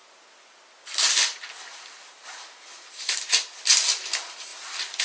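Paper rustling and crackling in a run of short, irregular bursts starting about a second in, as of book pages being handled and turned.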